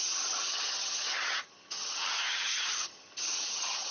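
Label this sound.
airbrush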